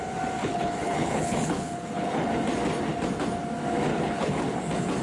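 Kintetsu Minami-Osaka Line electric train passing close by, its wheels clacking over the rail joints. A level-crossing warning bell rings steadily over the running noise.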